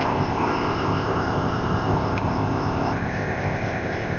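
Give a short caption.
Fire engine's diesel engine idling, a steady rumble and hiss.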